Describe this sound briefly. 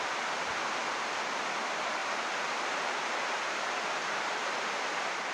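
Heavy rain falling on an 80-micron UV plastic greenhouse roof: a dense, steady hiss of drops.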